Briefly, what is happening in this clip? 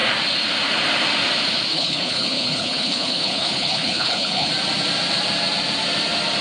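Police Eurocopter EC135 helicopter running on the ground with its rotor turning: a steady turbine roar and whine.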